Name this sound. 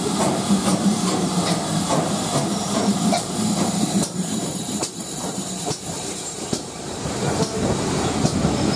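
steam train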